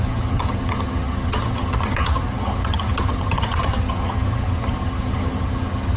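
Typing on a computer keyboard: a run of irregular keystrokes that stops about three and a half seconds in, leaving a steady low electrical hum.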